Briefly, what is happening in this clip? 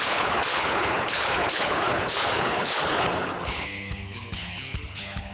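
A Beretta 92FS 9mm pistol firing in an indoor range.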